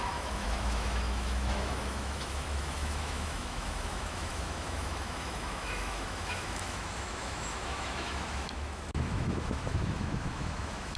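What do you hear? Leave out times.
Outdoor ambience of wind on the microphone over distant road traffic.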